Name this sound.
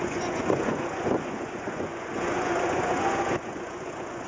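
boat engine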